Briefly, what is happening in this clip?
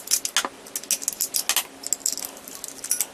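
Plastic flashlight being taken apart by hand.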